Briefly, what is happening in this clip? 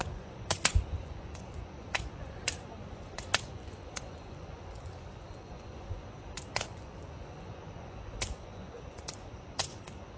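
Wood campfire in a metal fire bowl crackling.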